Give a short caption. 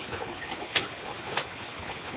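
Chickens clucking, with scattered sharp clicks and taps throughout.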